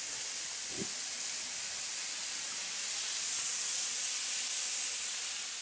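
Potatoes and onion frying in a large pan: a steady, loud hiss of sizzling fat and steam.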